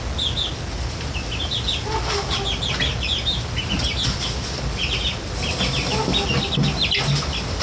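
Four-week-old chicks peeping: quick runs of short, high chirps. Near the end come a few low thumps.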